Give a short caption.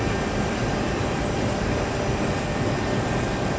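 Adult diaper production line running: a steady mechanical whir and hum with a few faint steady whines.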